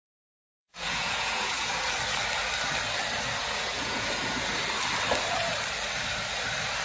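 Handheld hair dryer running steadily, an even hiss that starts abruptly about half a second in.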